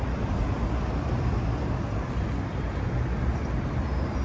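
Steady wind and road noise from a camera riding on a moving bicycle: an even, low-heavy rush with no distinct events.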